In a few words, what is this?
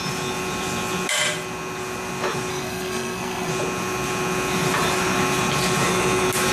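spring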